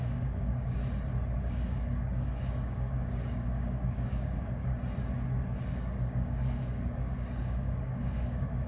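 Steady low mechanical hum with a constant background noise and no distinct events.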